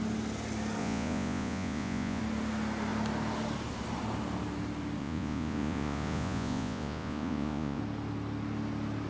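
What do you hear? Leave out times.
1988 Honda CBR250R Hurricane's 250 cc four-cylinder gear-driven-cam engine running at a steady idle through a Daishin Racing aftermarket exhaust.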